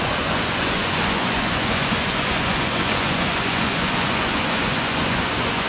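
Waterfall heard as a steady, even rush of falling water, unbroken throughout.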